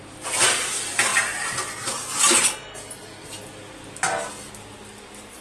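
Stainless steel kitchen utensils knocking and clinking together in a few separate clatters. The loudest comes about two seconds in, and a last one about three and a half seconds in rings briefly like a struck steel plate.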